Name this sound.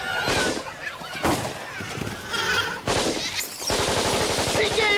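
gunshots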